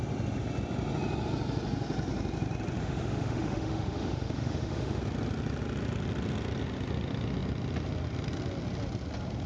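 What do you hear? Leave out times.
A line of large touring motorcycles riding past one after another, their engines running steadily with a low, continuous drone.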